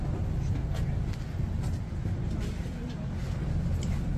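Shuttle bus engine running with a steady low rumble heard from inside the cabin, with scattered light knocks and clicks over it.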